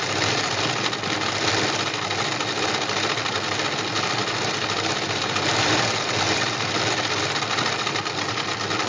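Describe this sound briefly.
Domestic sewing machine running steadily, stitching free-motion embroidery through fabric.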